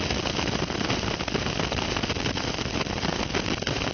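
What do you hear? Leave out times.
Caterham Seven Academy race car at racing speed, its engine running hard under the heavy rush of wind over the onboard camera's microphone, steady and unbroken.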